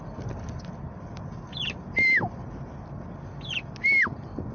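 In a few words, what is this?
whistle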